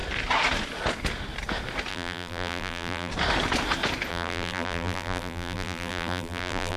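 Enduro motorcycle ridden over a rocky trail: the engine running under changing throttle, mixed with a constant rough rushing noise and many sharp knocks and clatters from the bike hitting rocks.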